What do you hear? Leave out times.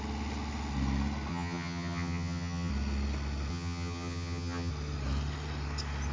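Bulldozer's diesel engine running steadily while pushing fill.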